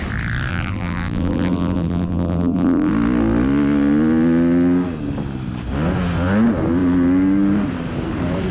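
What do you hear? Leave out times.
Motocross bike engine revving hard as it is ridden round a dirt track, heard close up from the rider's camera. The pitch climbs again and again as the throttle is held through the gears.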